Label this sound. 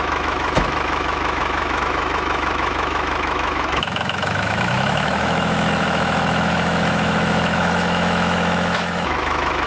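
tractor engine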